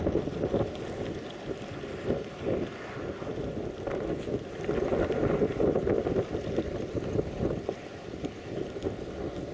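Blizzard wind buffeting the microphone: a rough, uneven rumble with no steady tone, rising and falling in gusts.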